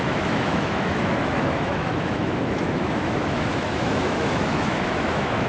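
Steady rushing water, an even wash of noise without distinct surges.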